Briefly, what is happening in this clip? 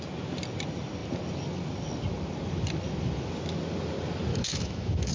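Die-cast metal toy cars being handled, giving a few sharp clicks and clinks.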